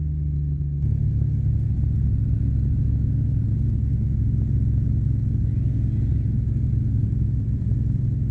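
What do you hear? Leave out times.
Cessna O-1 Bird Dog's Continental O-470 six-cylinder engine and propeller running steadily in cruise flight.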